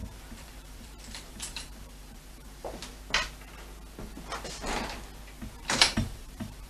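Hands working a motorcycle throttle twist-grip and its cable at the handlebar: a few short scrapes and clicks, the loudest about five and a half seconds in. The throttle cable is binding.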